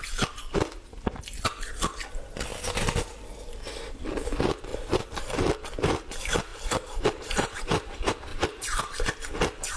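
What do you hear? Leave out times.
Chunks of freezer frost and ice being bitten and chewed, a rapid, irregular run of crisp crunches.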